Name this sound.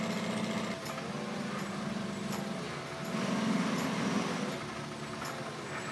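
sewing machine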